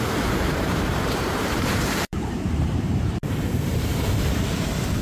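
Ocean surf washing on the beach, with wind rumbling on the phone's microphone. The sound cuts out for an instant twice, a little after two seconds and again about a second later.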